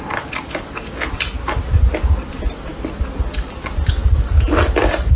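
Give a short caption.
Wooden chopsticks clicking and tapping against a glass bowl while picking through saucy boneless chicken feet.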